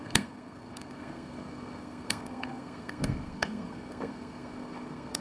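Zone 5-pin mortice cylinder lock being single-pin picked with a Peterson short hook and tension wrench: about half a dozen small, sharp metallic clicks, scattered and irregular, as the pick lifts the pins one by one. The loudest click comes less than half a second in.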